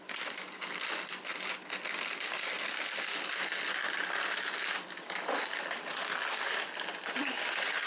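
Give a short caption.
A plastic bag of pancake mix crinkling and rustling as it is handled and opened.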